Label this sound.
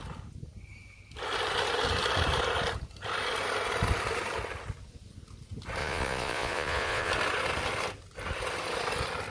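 RC toy motor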